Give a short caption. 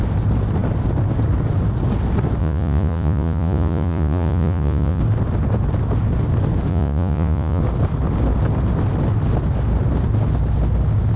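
Steady wind rumble on the microphone of a camera mounted on the bonnet of a car driving at speed, with the car's road and engine noise beneath it.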